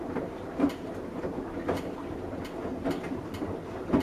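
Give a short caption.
Samsung Eco Bubble front-loading washing machine drum tumbling wet laundry in the wash phase of a 90°C cotton cycle: sloshing water with irregular knocks as the clothes drop.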